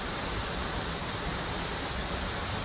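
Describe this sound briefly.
Steady rushing of a waterfall cascading over boulders in a rocky mountain river.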